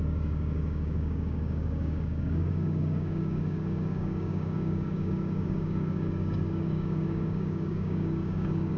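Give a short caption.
Diesel tractor engine running steadily under load, heard from inside the cab.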